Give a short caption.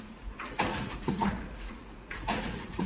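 Richpeace surgical mask production machine running.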